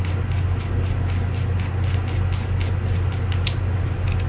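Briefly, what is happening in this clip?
Small screws being driven into a fishing reel's ring plate with a mini screwdriver.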